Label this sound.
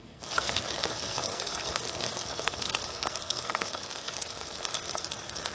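frying food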